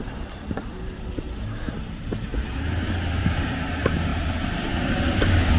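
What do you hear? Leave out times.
A car passing along the road.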